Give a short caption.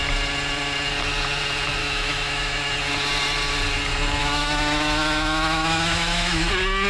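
Aprilia RS's AM6 two-stroke single with an 86 cc aluminium top kit, running under way, with wind noise on the helmet-mounted microphone. The engine note climbs slowly.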